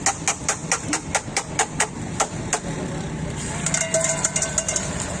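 Metal utensils clattering on a street-food griddle: a run of sharp taps, about four or five a second, that stops about two and a half seconds in, then a quicker, lighter clatter with a brief metallic ring near the end.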